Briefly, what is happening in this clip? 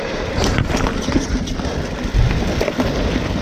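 Mountain bike riding down a rough dirt and rock trail: tyres rumbling over the ground, with frequent knocks and rattles from the bike jolting over bumps.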